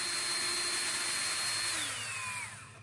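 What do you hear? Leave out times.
Ryobi cordless drill boring holes into the edge of a plywood box.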